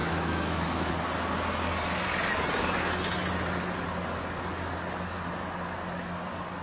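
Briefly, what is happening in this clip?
Roadside traffic noise: a steady wash of passing vehicles.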